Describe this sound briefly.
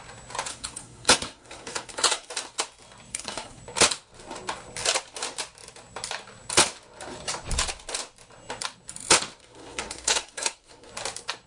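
Nerf Longstrike bolt-action dart blaster being fired repeatedly until its clip is empty.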